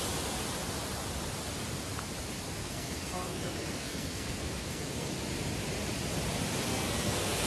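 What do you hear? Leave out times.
Loud, steady rush of the Waikato River's white-water rapids at Huka Falls, an unbroken wash of water noise.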